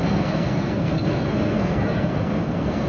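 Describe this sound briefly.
Older MBTA Red Line subway car running through a tunnel: a loud, steady rumble of wheels on rails and car noise.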